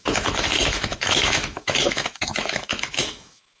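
Steady run of keystrokes on a computer keyboard, stopping about half a second before the end.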